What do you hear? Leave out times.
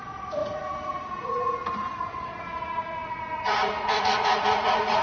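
New York City Subway train's electric traction motors whining, the tones sliding slowly down in pitch.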